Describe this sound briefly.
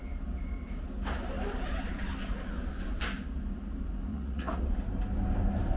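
Subway train's door-closing warning.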